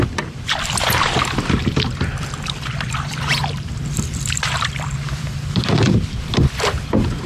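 A hooked largemouth bass splashing at the surface and being scooped into a landing net beside a kayak, with irregular knocks and clatter of gear against the hull. The loudest splashing comes about six seconds in as the fish is netted, over a steady low hum.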